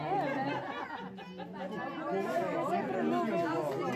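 Several people talking at once around a table: lively group chatter with overlapping voices.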